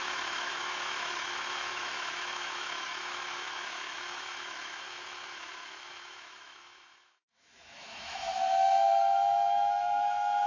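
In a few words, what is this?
air compressor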